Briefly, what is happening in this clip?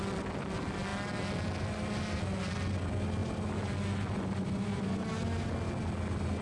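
Toro 48-inch zero-turn mower engine running steadily under load while mowing.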